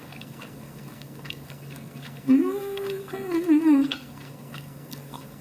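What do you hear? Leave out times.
Close-up eating sounds.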